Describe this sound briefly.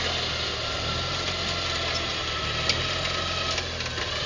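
An engine running steadily at idle.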